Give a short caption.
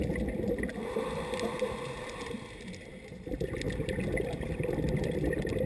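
Scuba breathing through a regulator, heard underwater.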